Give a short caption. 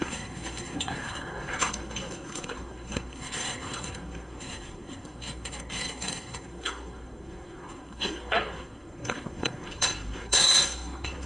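Wooden chopsticks working through popcorn in a glass bowl: scattered clicks of the sticks against the glass and light crackle of the popped kernels.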